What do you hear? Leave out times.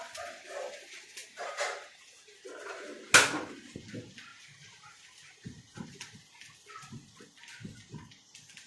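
Kitchen handling noises: scattered short knocks and clinks of dishes and utensils.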